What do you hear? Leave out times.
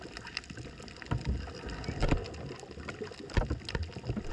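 Underwater reef ambience, heard through an underwater microphone: irregular gurgling and sloshing water with low surges, plus many brief scattered clicks.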